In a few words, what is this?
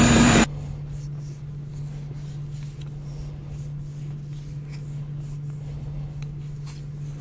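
power tool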